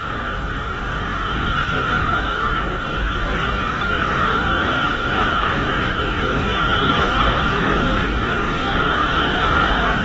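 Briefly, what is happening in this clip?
Steady rushing noise of skiing downhill: skis sliding over groomed snow, with wind over the helmet camera's microphone.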